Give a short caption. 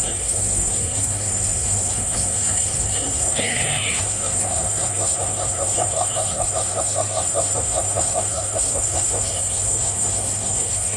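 Steady high-pitched insect chorus.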